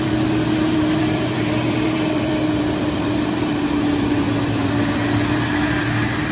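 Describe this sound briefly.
Diesel engine of a heavily loaded tractor-trailer truck running steadily at low speed, its drone holding an even pitch as the truck rounds a bend and draws close.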